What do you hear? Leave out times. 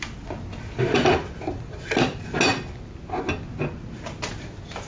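Scattered clinks and knocks of hard objects being handled and set down.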